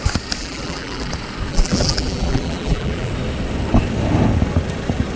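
Twin Suzuki 200 outboard motors running at slow trolling speed, a steady low rumble, with wind on the microphone and a few light knocks.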